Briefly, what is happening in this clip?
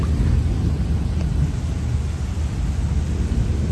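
Heavy rain falling steadily on a flooded street, an even hiss with a deep rumble underneath.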